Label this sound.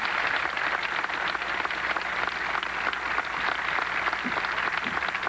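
crowd applause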